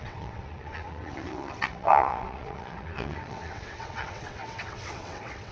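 Dogs play-wrestling, with one short bark about two seconds in; otherwise only a faint low background.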